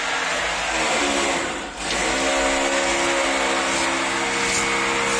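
An electric power tool's motor running steadily with a whine. About one and a half seconds in it slows and briefly drops out, then runs steady again.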